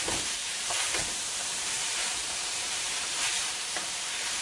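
Diced chicken, sausage, tomato and capsicum sizzling steadily in a stainless steel pot over a fairly high heat, stirred with a wooden spoon that scrapes and knocks a few times.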